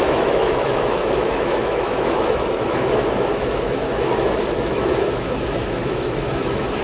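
Steady running noise of a moving passenger train heard from inside the carriage: an even rumble and rush of wheels and track.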